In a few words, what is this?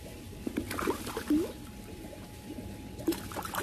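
fish splashing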